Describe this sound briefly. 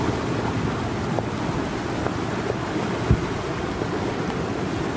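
Flash-flood debris flow of muddy water, branches and logs rushing down a desert wash: a steady, dense rush of churning water.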